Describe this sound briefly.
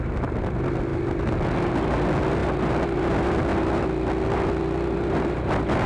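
Honda NC700's parallel-twin engine running steadily as the motorcycle rides along a gravel track.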